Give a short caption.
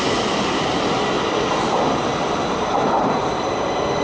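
Stockholm metro train running through the underground station.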